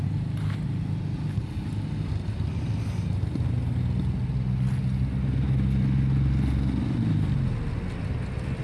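Small manual-clutch motorcycle engine running as a learner rides it, its pitch rising and falling as the throttle is opened and eased. It grows louder near the end as the bike comes closer.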